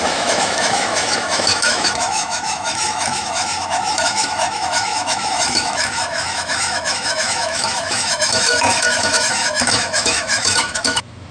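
Metal balloon whisk stirring caramel sauce in a saucepan as hot cream is whisked in. It makes a rhythmic swishing and scraping with sharp clicks of the wires against the pan. The clicks come thicker near the end, then the whisking stops abruptly.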